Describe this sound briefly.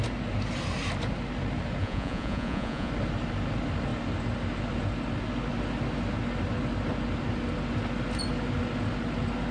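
Diesel engine of a Gregoire G106 grape harvester running steadily.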